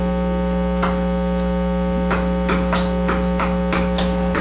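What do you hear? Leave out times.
Chalk tapping and scratching on a blackboard as equations are written: many short, irregular taps and clicks over a steady low hum.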